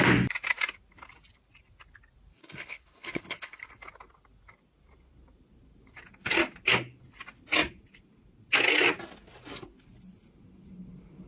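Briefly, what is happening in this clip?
Hands handling and unpacking a gift box.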